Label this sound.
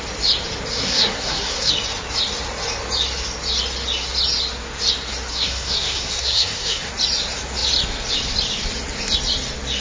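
bee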